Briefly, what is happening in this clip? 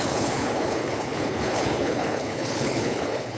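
JR East E233-3000 and E231-1000 series electric trains, coupled into one long train, running past without stopping: a steady, loud rumble of wheels on rail and running gear that lasts the whole time.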